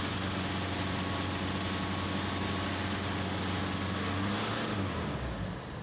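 Nissan Pathfinder's 2.5-litre four-cylinder turbo-diesel engine held steady at about 3,000 rpm, heard from inside the cabin. About four and a half seconds in, the throttle is released and the revs fall back toward idle.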